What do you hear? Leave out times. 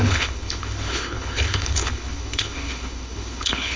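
Tableware being handled.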